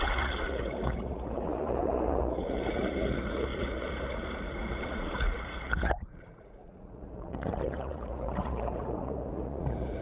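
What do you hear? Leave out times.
Rushing, churning water in a water park's wild-river channel, heard at the water's surface.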